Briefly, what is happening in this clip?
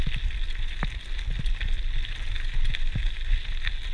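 GT Outpost Trail mountain bike rolling over a gravel forest track: a steady crackling crunch of tyres on loose stones, with scattered small clicks and rattles from the bike and a constant low rumble.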